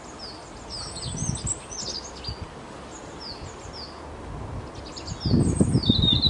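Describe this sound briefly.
Small songbirds chirping: scattered short, high, down-slurred chirps over a steady outdoor hiss.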